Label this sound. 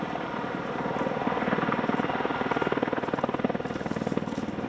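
helicopter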